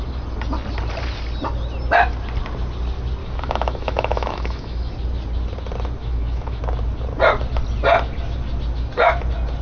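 A dog barking: short single barks, one about one and a half seconds in and then four in fairly quick succession near the end, over a steady low rumble.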